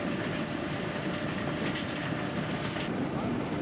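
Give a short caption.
Grimme potato harvesting and sorting machinery running: conveyors and rollers carrying potatoes, with a steady machine hum whose pitch changes abruptly several times.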